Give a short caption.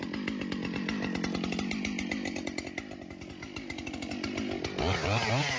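Brand-new Husqvarna 592 XP two-stroke chainsaw idling.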